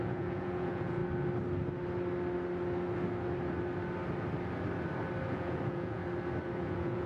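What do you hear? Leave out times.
JR 117 series 100-subseries electric train running at a steady speed, heard from inside the carriage: the motor hum holds one unchanging pitch over continuous rolling noise.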